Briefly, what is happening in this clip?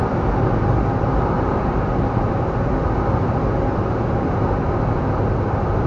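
Steady drone of a light airplane's engine and propeller in flight, a low even hum under a wash of airflow noise.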